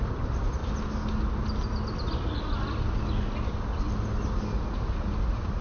langenfeld, further moor, jogger
jogger passing by while talking
project: : resonanzen - neanderland - social ambiences/ listen to the people - in & outdoor nearfield recordings